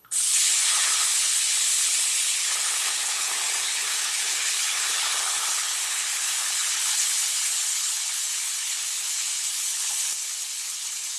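Wine poured into a hot pan used for browning chicken, which hisses loudly with sizzling steam that starts suddenly and slowly fades as the wine deglazes the pan.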